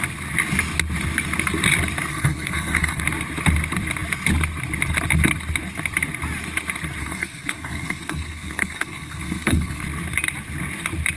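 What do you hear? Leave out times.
Paddles of a four-person racing canoe working the water.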